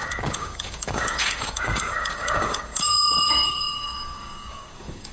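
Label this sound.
bell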